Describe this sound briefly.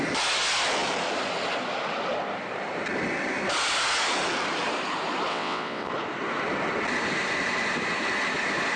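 Ship-launched missiles firing one after another, each a loud rushing roar of rocket motors.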